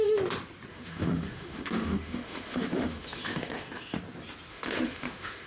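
Czechoslovakian wolfdog puppies vocalising and moving about: a short high whine near the start, then a few louder irregular yelps or grumbles, mixed with several sharp clicks and knocks.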